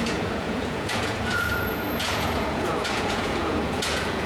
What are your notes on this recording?
a man trampling beverage cans and putting them into a bag. another one approaching with a handful of copper pipes. they exchange a few words and leave.